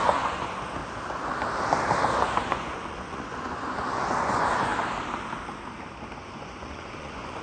Wheels clacking on joints between concrete road slabs
The road here is made of large concrete slabs with gaps between
Berlin, Germany, 1 November 2011